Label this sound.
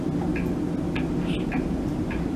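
clock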